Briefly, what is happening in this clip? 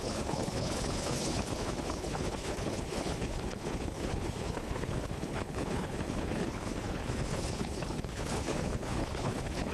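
Go-kart engine running at racing speed, picked up by an onboard camera with heavy wind buffeting on the microphone.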